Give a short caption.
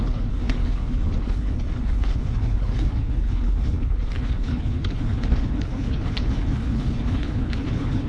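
Wind rushing over a bike-mounted GoPro's microphone while cycling, with the rumble and small clicks of bicycle tyres over block paving.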